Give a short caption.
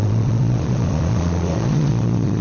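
Boat engine running under way.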